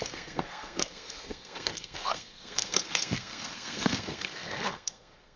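Clothing being pulled off: fabric rustling with many small, irregular clicks and clinks of metal fasteners.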